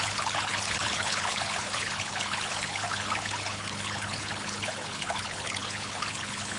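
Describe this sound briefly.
Running, splashing water over a steady low hum.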